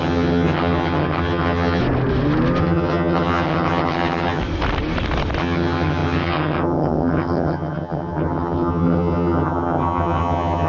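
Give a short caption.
Two-stroke snowmobile engine running under way, its revs rising and falling several times.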